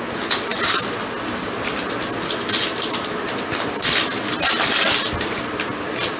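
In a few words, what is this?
card pack wrapper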